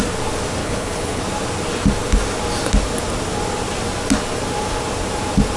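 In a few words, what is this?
trackpad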